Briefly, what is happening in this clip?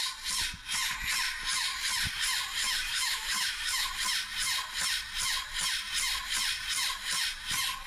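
A battery-powered LEGO Technic pneumatic rig starts up and runs.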